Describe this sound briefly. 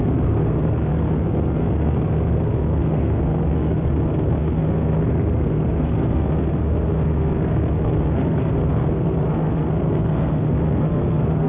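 Cabin drone of an ATR 42-300's twin turboprop engines and propellers on final approach, loud and steady, with a strong low hum.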